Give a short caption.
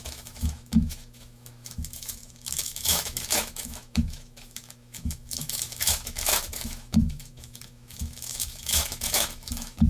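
Foil trading-card pack wrappers being torn open and crinkled, a run of irregular rips and crackles over a faint steady low hum.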